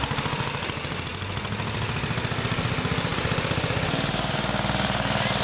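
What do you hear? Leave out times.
Small tractor's engine running with a fast, even beat as the tractor drives slowly across paving.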